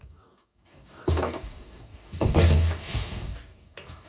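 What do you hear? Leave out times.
Knocks, thumps and scraping as a wallboard ceiling panel is pushed up and fitted overhead.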